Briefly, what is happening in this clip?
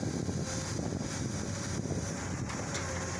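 Komatsu long-arm hydraulic excavator's diesel engine running steadily under working load as the boom sweeps the bucket along the slope: a constant low drone.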